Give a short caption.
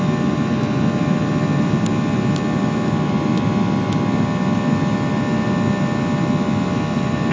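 Cabin noise of a Boeing 737-800 at takeoff power through liftoff and climb-out: a steady engine roar from its CFM56-7B turbofans.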